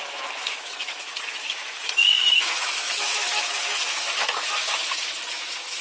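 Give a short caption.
Mushroom pakoras deep-frying in a large iron kadai of hot oil, a steady sizzle and bubbling, with a few short horn-like toots from the street.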